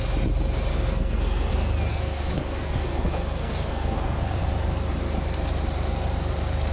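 Fishing boat's engine running steadily, a low drone with a faint steady hum above it.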